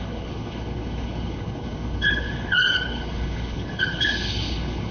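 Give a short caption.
Dry-erase marker squeaking on a whiteboard while Arabic letters are written.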